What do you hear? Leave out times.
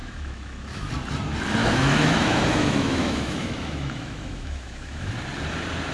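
Toyota LandCruiser 80 Series engine revving hard in several surges, its pitch climbing and falling, as the truck struggles up a slippery muddy climb without making it; the driver puts the failed climb down to the truck hanging up on its diffs.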